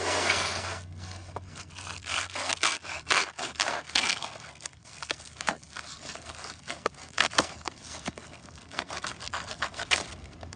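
White foam packaging wrap being sliced with a knife and pulled off a plastic toy trolley: irregular scraping, crackling and rustling with many short sharp scratches.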